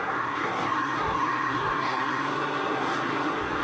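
A motor running steadily, a constant hum made up of several fixed tones that does not change in pitch.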